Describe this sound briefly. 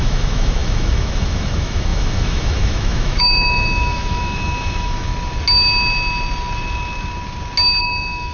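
Steady hiss of white noise.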